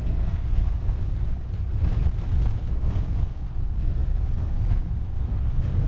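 Volvo Gemini double-decker bus under way, heard from inside the passenger cabin: a steady low engine drone and road rumble with a haze of tyre and wind noise over it.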